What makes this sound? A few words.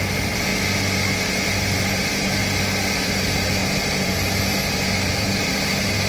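combine harvester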